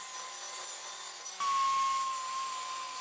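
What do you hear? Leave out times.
Power saws cutting wood.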